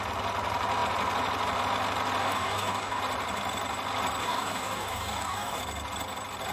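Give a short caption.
Torq MB1910 mini lathe switched on with a click.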